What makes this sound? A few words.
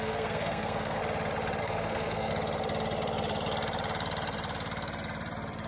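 engine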